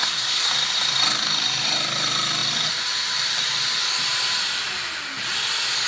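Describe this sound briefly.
Corded electric drill spinning a small disc in a homemade sliding-rail rig, working into a block of wood.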